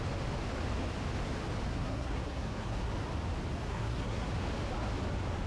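Waterfall and fast stream water rushing: a loud, steady noise of falling and running water with no breaks.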